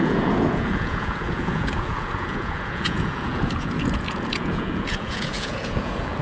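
Wind rumbling steadily on the microphone, with scattered small clicks from hands working a fish onto a stringer line during the second half.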